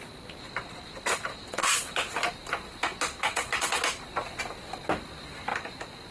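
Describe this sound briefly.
Hard plastic toy parts of a Playmobil ambulance kit clicking and clattering as they are handled and pressed together, in irregular bursts of sharp clicks.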